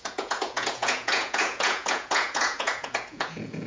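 People clapping by hand: a fast, even run of distinct claps, about five a second, that stops about three and a half seconds in.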